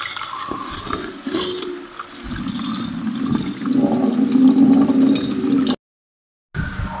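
Brine from salt-cured fesikh dripping and trickling back into a plastic bucket as the plastic-wrapped fish are lifted out and handled. The liquid noise swells about halfway through and cuts out briefly about five and a half seconds in.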